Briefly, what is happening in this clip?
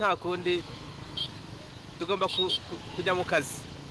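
A man talking in several short stretches over the steady low hum of a motorcycle engine running at idle close by.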